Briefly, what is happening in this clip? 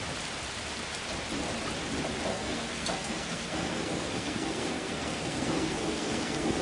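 Steady rain falling around a rural train station.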